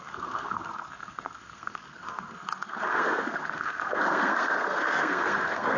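Water sloshing and splashing around a person's legs as he wades through thigh-deep water, towing a kayak. Faint at first, the sloshing starts about two and a half seconds in and grows louder.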